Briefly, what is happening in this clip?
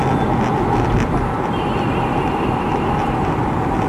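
Steady road and engine noise from a moving car, picked up inside the cabin by a dashcam.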